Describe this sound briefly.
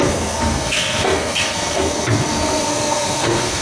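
Multi-cavity HDPE bottle blow moulding machine running through its cycle: a steady hum under repeated metallic clanks and clicks from the mould and blow-pin stations.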